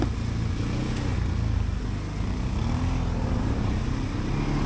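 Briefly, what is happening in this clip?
CF Moto 520L ATV's single-cylinder engine running under throttle while riding, its pitch rising and falling over and over as the throttle is worked.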